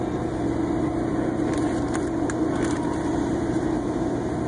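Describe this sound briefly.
Steady fan hum of a refrigerated display case running.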